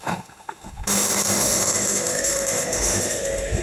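A few faint clicks, then, about a second in, a steady machine-like hum with hiss starts suddenly and holds at an even level.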